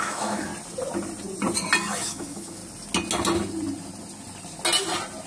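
Metal ladle stirring a thick curry in a metal kadai, clattering and scraping against the pan in several short bursts.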